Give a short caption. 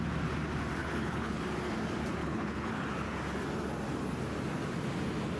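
Steady road traffic noise, a continuous rumble with the low hum of vehicle engines.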